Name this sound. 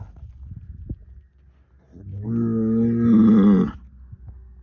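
bull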